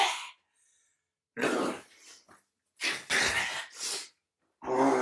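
A man's strained yell that breaks off about half a second in, then four short, forceful shouting grunts with hard breaths: the effort noises of hurling something with all his strength.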